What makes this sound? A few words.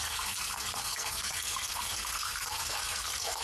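lovebird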